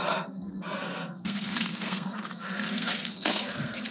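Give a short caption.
Dry cornstalks and their papery leaves rustling and scraping against the camera in repeated bursts as someone pushes through them, with a person breathing hard.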